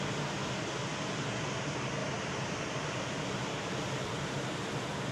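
Steady drone of a tanker ship's machinery and ventilation: an even rushing noise with a low hum underneath.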